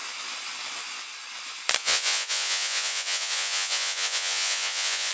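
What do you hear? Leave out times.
Caliber 'Wishful Thinking' 500 g firework fountain spraying sparks with a steady hiss.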